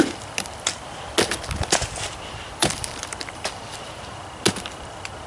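A celt-style tomahawk, a steel head set into a wooden handle, chopping into a pumpkin on a log: four sharp chops spread over about four and a half seconds, with a few lighter knocks between them.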